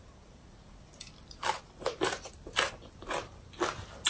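Close-up crunchy chewing of a mouthful of shredded green papaya salad, starting about one and a half seconds in as steady crunches about two a second.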